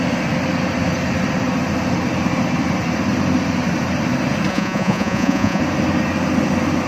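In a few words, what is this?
excavator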